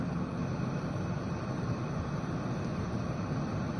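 Steady low hiss with no distinct events: background noise inside an ice-fishing shelter.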